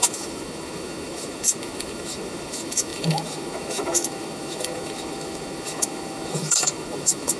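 About a dozen light, irregular clicks and taps of a small BMS circuit board being handled and turned over by hand, the sharpest about three-quarters of the way through.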